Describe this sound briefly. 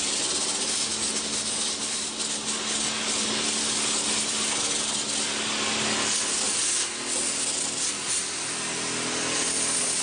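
Electric knapsack sprayer spraying detergent water through its lance nozzle into a panel radiator's fins: a steady, loud hiss of spray over the even hum of the pump.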